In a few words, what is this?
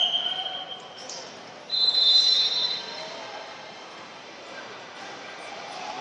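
whistle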